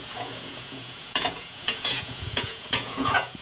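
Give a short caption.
Metal spatula scraping and knocking against a metal kadhai as a vegetable-and-soya momo filling is stir-fried over a steady sizzle.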